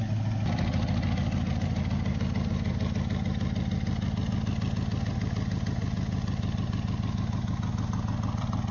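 GM LS7 V8 idling steadily through side exhaust pipes, a low rumble that grows fuller and louder about half a second in.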